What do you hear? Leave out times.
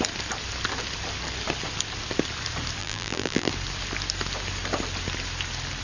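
Steady rain falling, an even hiss with many individual drops tapping at random. A low steady rumble runs underneath.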